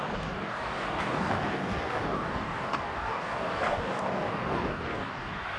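Sea kayak under paddle: a steady wash of water splashing and lapping around the paddle and hull, with a few brief splashes. Wind rumbles on the microphone underneath.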